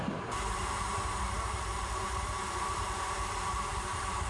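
Crown Locomotive Works 2 ft gauge steam locomotive standing with steam up, giving a steady hiss and low rumble, with a steady tone running through it. The sound changes abruptly about half a second in.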